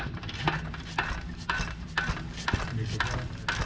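Hydraulic transmission jack's pump being worked by foot, clacking about twice a second in a steady rhythm. The ram does not lift: the freshly rebuilt cylinder is air-bound and still low on fluid.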